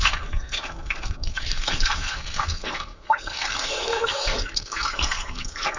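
Plastic knocks and rattles as the coolant reservoir is worked free. Then, about three and a half seconds in, coolant pours and splashes out of the tipped reservoir into a drain bucket.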